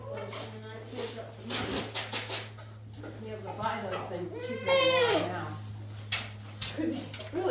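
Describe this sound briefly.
Goats bleating in short, wavering calls, on and off throughout, over a steady low hum.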